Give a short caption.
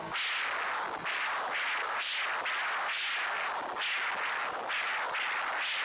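Live rock band playing very loud: drums, guitars and bass in one dense wall of sound with sharp drum hits throughout. It is heard through an overloaded phone microphone, so it is heavily clipped and distorted.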